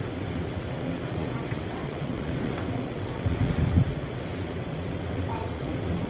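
Crickets trilling steadily in the background, a constant high-pitched drone. A brief low rumble stands out a little past halfway through.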